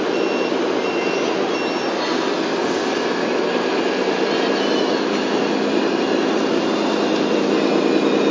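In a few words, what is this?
reversing beeper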